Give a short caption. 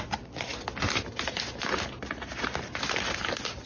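Cardboard box and paper packaging sleeves handled by hands while unpacking.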